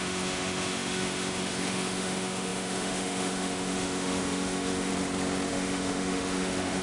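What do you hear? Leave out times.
Eicher tractor's diesel engine running steadily, powering a Sonalika wheat thresher, with the machine's continuous rushing noise over the engine's hum.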